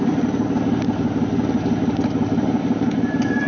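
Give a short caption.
Motor vehicle engine and road noise while driving, a steady low rumble.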